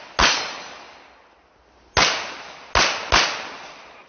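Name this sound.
pistol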